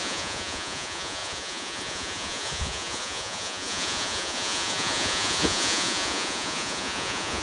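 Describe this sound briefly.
Ocean surf washing against shore rocks.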